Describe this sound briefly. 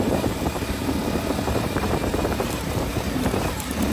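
CFMOTO 450MT parallel-twin engine revving hard under load as the bike climbs a steep dirt slope with two riders aboard and traction control switched off.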